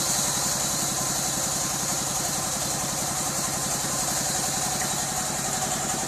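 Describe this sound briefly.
Sawmill band saw running steadily while its blade rips lengthwise through timber, a continuous machine drone with a steady high whine over it.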